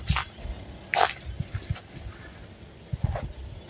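A few soft footsteps and scuffs on brick paving, with three or four short knocks over a faint low rumble.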